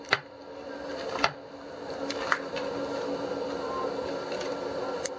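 A bamboo knife handle knocked against a wooden block, five short, sharp knocks spread unevenly, the loudest at the very start. Under them runs a steady mechanical hum from the workshop machinery.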